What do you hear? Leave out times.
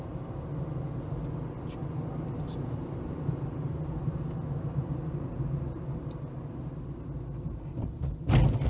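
A car driving slowly, heard from inside the cabin: a steady low rumble of engine and tyres.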